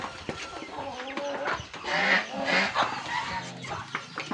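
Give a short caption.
Chickens clucking continuously as a flock feeds from a bowl, with frequent sharp taps and clicks of beaks pecking at the feed.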